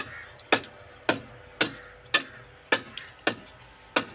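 A hand tool repeatedly striking brick, chipping off an excess piece: eight sharp knocks at a steady pace of about two a second.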